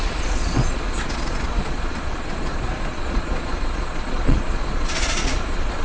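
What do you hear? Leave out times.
Bus diesel engine idling steadily, heard from inside the driver's cab.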